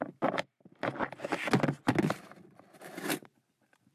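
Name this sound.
scraping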